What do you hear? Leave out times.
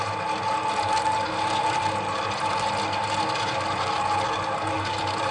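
Ride-on miniature railway train running along its track, heard from on board: a rapid clicking of wheels on the rails over a steady whine and a low hum.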